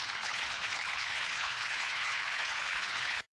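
Audience applauding, a steady dense clapping that cuts off suddenly near the end.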